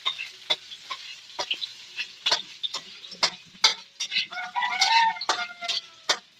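A utensil scraping and tapping in a frying pan over a wood fire as chopped onion is stirred and sautéed in oil, with a faint sizzle; the strikes are sharp and irregular. A chicken calls in the background about four and a half seconds in.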